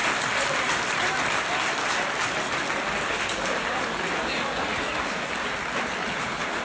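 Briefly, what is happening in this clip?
Football crowd in a stand applauding, many hands clapping with voices mixed in, a steady dense wash of sound.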